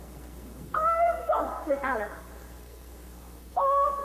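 Soprano voice in short, swooping vocal phrases with falling pitch slides, one about a second in and another starting near the end, with quiet pauses between.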